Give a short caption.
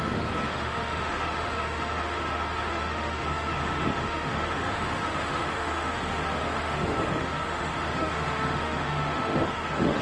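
Gillig Phantom transit bus engine running as the bus pulls away and drives off down the street, with a steady high whine over the engine noise.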